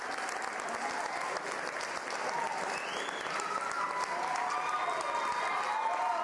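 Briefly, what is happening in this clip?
Theatre audience applauding, a dense steady clatter of clapping.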